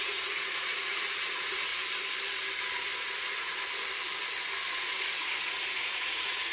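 Raw chicken pieces sizzling in hot oil in an aluminium pressure cooker as they are dropped in: a loud, steady frying hiss.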